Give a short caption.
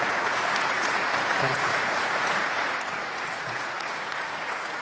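A large assembly of parliamentarians applauding in a big chamber.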